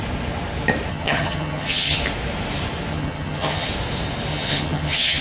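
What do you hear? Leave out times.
Insects trilling steadily as a continuous high-pitched tone.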